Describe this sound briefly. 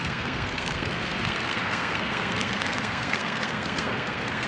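Steady hiss of snowstorm weather on a city street, with scattered light ticks.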